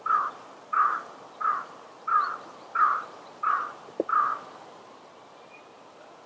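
A crow cawing: eight harsh caws in an even series, about one and a half a second, stopping about four and a half seconds in.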